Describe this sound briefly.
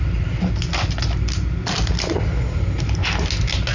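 Hard plastic CGC comic-book slabs being handled and swapped: scattered light clicks and rustling.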